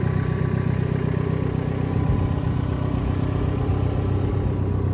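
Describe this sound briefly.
Cat D5K2 XL dozer's four-cylinder C4.4 diesel engine idling steadily.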